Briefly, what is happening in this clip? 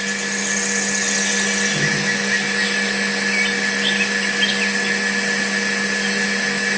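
Small electric motor on a miniature model tractor running at a steady speed with a whine, turning a rubber belt that drives a model hand pump's wheel. Birds chirp faintly.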